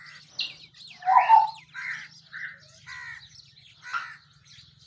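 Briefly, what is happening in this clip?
Birds chirping and whistling in many short calls from several birds.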